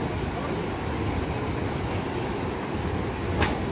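Steady high-pitched insect chorus over a low rumble, with one sharp click about three and a half seconds in.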